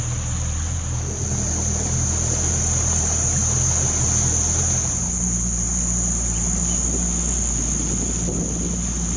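Boat's outboard motor running steadily under way, its engine note shifting slightly about halfway through.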